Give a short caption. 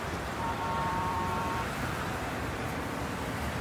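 Street traffic ambience: a steady rumble and hiss of passing vehicles.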